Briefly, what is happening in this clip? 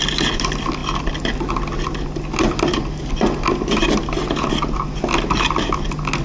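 Irregular small clicks, taps and rustles of hands handling plastic wire nuts, stiff insulated wires and wall switches, over a steady low hum.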